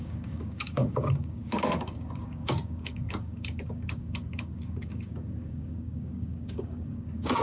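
Ratchet clicking in irregular runs as it loosens a 15 mm bolt on a car's front strut bracket, the clicks thinning out in the second half, then a louder clatter near the end.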